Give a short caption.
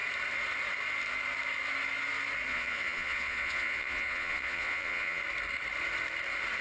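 Dirt-track race car's engine running hard under racing load, heard from inside the cockpit, loud and steady with wind and chassis noise.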